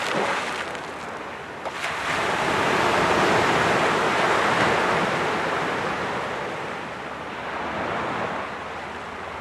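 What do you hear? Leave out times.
Small waves breaking and washing up onto a sandy shore among low rocks.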